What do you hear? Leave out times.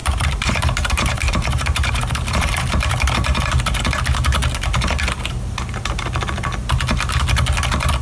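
Fast continuous typing on a KBDFans Tofu 60% mechanical keyboard: its PCB is mounted on rubber o-rings, it has a carbon fiber plate, unmodded Aliaz 60g silent tactile switches and GMK keycaps. Quick, overlapping keystroke clacks with a few short pauses, picked up by a phone microphone.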